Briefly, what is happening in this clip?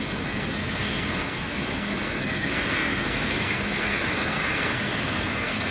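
Freight train's double-stack intermodal well cars rolling past: steady rumble and clatter of steel wheels on the rails.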